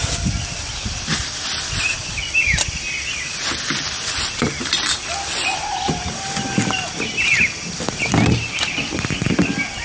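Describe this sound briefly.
Scattered knocks and clatter of aluminium motorcycle cases and a glass bottle being handled and set down, with a few dull thuds, over a steady high insect hum and occasional bird chirps.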